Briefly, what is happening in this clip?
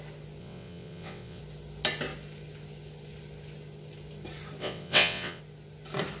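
Metal spoon stirring a potato masala filling in a stainless steel frying pan, with about ten irregular sharp clinks and scrapes of spoon against pan.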